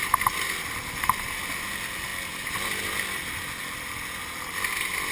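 Yamaha enduro motorcycle engine running under way on a rough, muddy trail, heard from an onboard camera, with a few sharp knocks about half a second and a second in.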